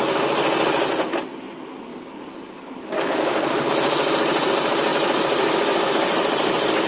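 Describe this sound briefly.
Sewing machine running steadily as it stitches the split side seam of a furry plush teddy bear.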